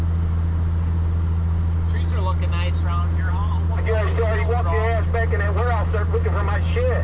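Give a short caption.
Diesel engine of a Kenworth cabover semi truck droning steadily at highway cruise, heard from inside the cab, with voices talking over it.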